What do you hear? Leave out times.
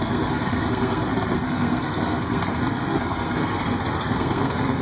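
Twin-turbocharged engine with two four-barrel carburetors running steadily at idle.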